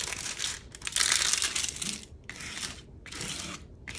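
Clear plastic cover film on a diamond painting canvas crinkling as a plastic scraper tool is pushed across it in several short strokes, smoothing the film flat. The strokes come as separate bursts of crackle with brief gaps, the loudest about a second in.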